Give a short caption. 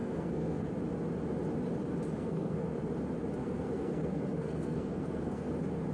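Jet airliner cabin noise in cruise flight: the engines and the airflow over the fuselage make a steady, even low rumble heard from inside the passenger cabin.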